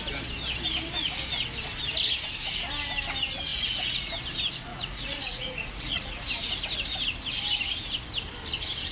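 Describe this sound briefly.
Chorus of many caged birds chirping continuously, dense and high-pitched, with chickens clucking among them.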